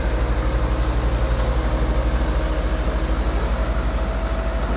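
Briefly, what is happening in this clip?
Heavy diesel machinery, dump truck and excavator engines, running with a steady low rumble.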